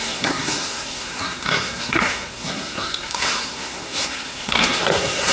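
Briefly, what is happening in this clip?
Fattening pigs crowded in a pen, grunting in short irregular calls.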